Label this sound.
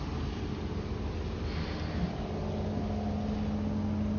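engine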